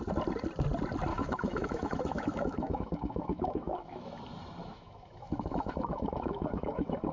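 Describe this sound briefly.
A scuba diver's regulator exhaust bubbles heard underwater close to the camera.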